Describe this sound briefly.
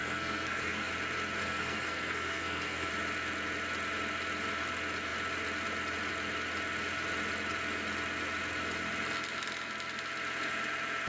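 Milling machine spindle running steadily with a high whine while the tap's flutes are milled.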